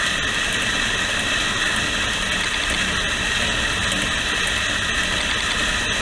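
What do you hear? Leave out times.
Antique clockwork roasting jack running, its gear train giving a steady whir with faint scattered ticks.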